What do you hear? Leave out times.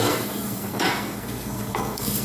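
Rice frying in oil in a nonstick pan.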